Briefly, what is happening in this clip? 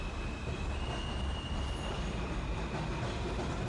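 New York City subway train pulling out of an elevated station, its motors whining up in pitch and its wheels clattering over the rail joints as it gathers speed.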